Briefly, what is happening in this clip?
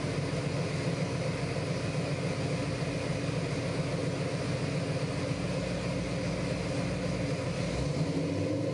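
Ford 302 small-block V8 crate engine with MSD Atomic EFI, idling steadily at about 800 rpm on an engine dyno.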